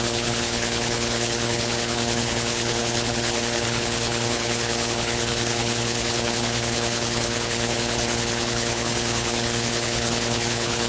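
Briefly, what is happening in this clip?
Steady electrical mains hum, several buzzing tones stacked together, with a constant hiss over it and no other sound.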